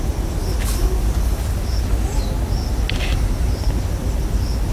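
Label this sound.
insect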